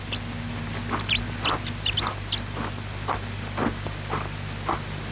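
Footsteps of two people walking in sandals on a dirt and gravel path, about two steps a second. Small birds chirp high above in the first half.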